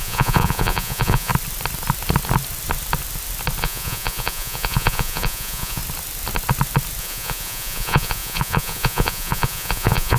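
Rapid, irregular clicks and soft knocks over a low rumble: handling and mount noise from a body-worn action camera being jostled as its wearer climbs.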